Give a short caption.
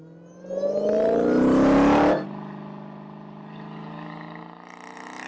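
2020 Dodge Charger SRT Hellcat Widebody's supercharged V8 accelerating hard.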